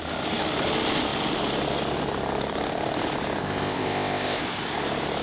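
Compact track loader's diesel engine running steadily as the machine drives off across dirt, a constant engine drone that swells in the first second and then holds.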